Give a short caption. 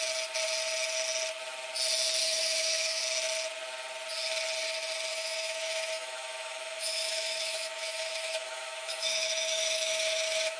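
Benchtop scroll saw running with a steady motor hum, its blade cutting slots in 9 mm plywood.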